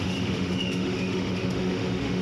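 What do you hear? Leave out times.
Isuzu Elf NKR 55 light truck's four-cylinder diesel engine running steadily.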